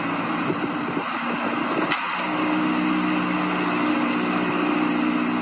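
Chevrolet C8 Corvette's V8 engine idling steadily, with one sharp click a little over one and a half seconds in, after which the idle note shifts slightly and holds.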